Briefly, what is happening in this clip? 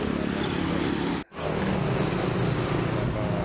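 Pickup truck driving: steady engine running under road and rushing noise, heard from over the loaded cargo bed.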